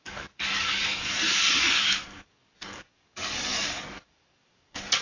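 Rustling and scraping as the oven's metal baking tray and wire grill rack are handled and slid on the counter. It comes in several short stretches, with a few light metal clinks near the end.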